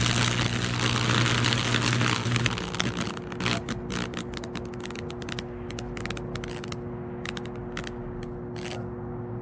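Microwave-oven-transformer fractal burner arcing through wet oak: a loud electrical buzz with hissing, crackling burning for about three seconds. The buzz then stops and the wood gives scattered sharp crackles and snaps that thin out over the next several seconds as it smoulders.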